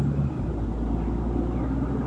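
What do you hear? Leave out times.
Car engine hum and road noise heard from inside the cabin as the car pulls away from a junction and gathers speed.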